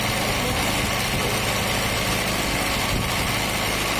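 Embroidery sewing machine running steadily, its needle stitching continuously as the hooped fabric is guided under it by hand.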